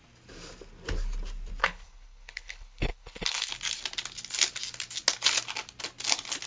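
Foil wrapper of a Donruss basketball hobby pack crinkling and tearing open, in rapid crackles from about halfway in and loudest near the end. Before that, a couple of soft knocks as a stack of cards is handled on the table.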